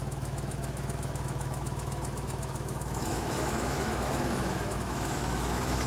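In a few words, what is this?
car engine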